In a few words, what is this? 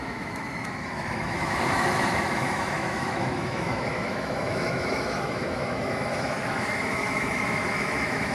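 propane torch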